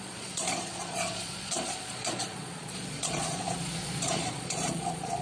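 Metal spatula stirring minced chicken in a kadai, with irregular scrapes against the pan every half second to a second, over the steady sizzle of the meat frying in oil.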